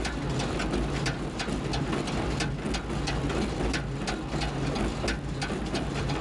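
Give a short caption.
Hay baler heard up close at its pickup while gathering a windrow.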